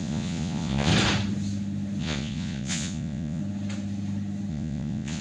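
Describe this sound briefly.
Inside a slowly rolling passenger railway carriage: a steady low hum, with a few sharp knocks and rattles at irregular intervals.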